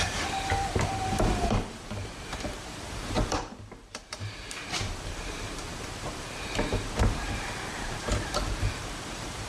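Scattered light clicks and knocks of clear plastic turbine parts being handled and set into place in the housing, the sharpest about three seconds in.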